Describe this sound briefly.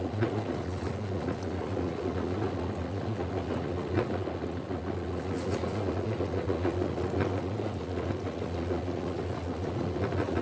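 Electric meat grinder running with a steady motor hum while it grinds leafy greens, with a few faint clicks.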